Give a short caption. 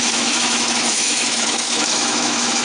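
Electric drum-type drain cleaning machine (sewer snake) running steadily with a constant motor hum, its spinning steel cable rattling and clicking inside the drain line as it cuts through tree roots clogging the sewer.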